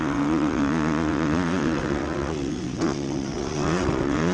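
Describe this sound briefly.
Dirt bike engine, heard from on board, revving hard and easing off again and again as it is ridden round a motocross track. The pitch climbs through the gears.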